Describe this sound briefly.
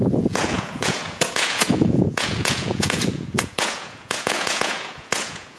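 WECO Knallfrösche (jumping-jack firecrackers) going off.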